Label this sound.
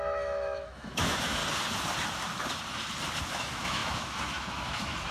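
train crash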